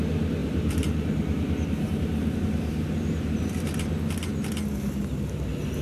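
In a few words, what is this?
diesel locomotive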